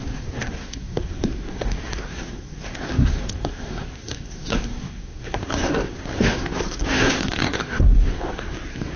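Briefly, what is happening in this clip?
Leather buckle sandals being handled: metal buckles clinking, and leather and tissue-paper packing rustling and scraping. A few sharp knocks stand out.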